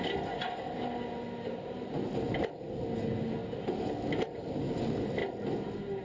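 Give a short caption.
Medium-duty truck engine idling steadily, with three short sharp knocks.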